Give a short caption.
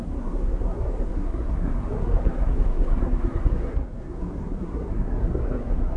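Truck engine pulling away and accelerating, its pitch rising.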